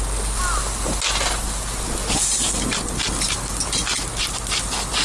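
Irregular sharp clicks and crackles at a campfire grill: one loud snap about a second in, then a quick uneven run of clicks, several a second, through the second half.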